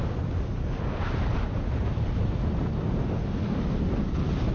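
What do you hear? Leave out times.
Wind rushing over the camera's microphone as a skier runs fast down a groomed slope, with the hiss and scrape of the skis on packed snow rising in short spells.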